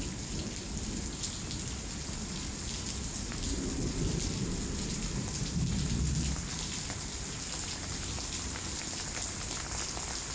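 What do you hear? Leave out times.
Heavy rain pouring steadily onto pavement, with a long roll of thunder.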